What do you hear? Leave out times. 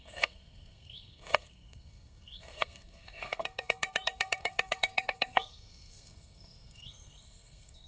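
Kitchen knife cutting an onion on a wooden cutting board: single cuts.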